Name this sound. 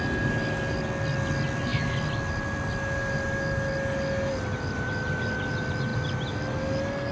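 model airplane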